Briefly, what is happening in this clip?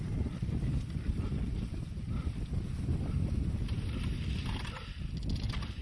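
Wind buffeting the microphone as an uneven low rumble.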